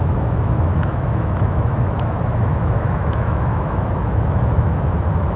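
Steady low rumbling drone in the night sky, the unexplained 'sky roar', with a few faint short high chirps above it.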